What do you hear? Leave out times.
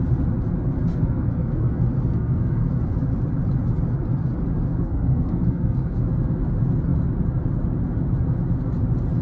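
Steady low drone of cabin noise aboard an Airbus A380 in cruise: engine and airflow noise heard inside the cabin.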